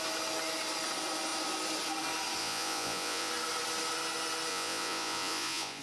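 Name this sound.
power drill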